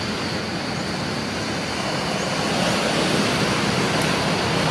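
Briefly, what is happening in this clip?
Steady outdoor background noise.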